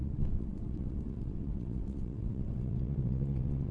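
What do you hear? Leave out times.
Interior sound of a 2002 Subaru Legacy Blitzen's flat-four engine and road noise at low speed: a steady low rumble. A few sharp clicks stand out along the way.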